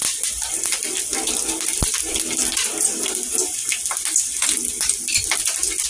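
Bacon sizzling in hot grease in a cast iron pan, a steady hiss broken by many sharp crackles and pops of spitting fat.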